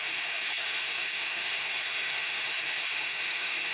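A small single-cylinder four-stroke motorcycle engine cranking steadily on its electric starter without firing, turned over at a couple of hundred rpm to pump oil up to the cylinder head after a rebuild. The cranking is loud and even, with a faint regular ticking through it.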